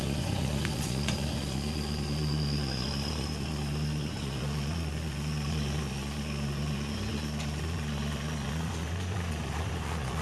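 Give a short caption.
A 4x4 pickup truck's engine running steadily at low revs as the truck crawls slowly over a rutted mud trail.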